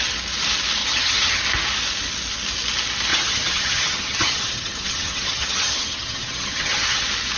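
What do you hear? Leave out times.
Egg noodles sizzling in hot oil in a pan as they are stir-fried and tossed with wooden chopsticks, with a few clicks along the way.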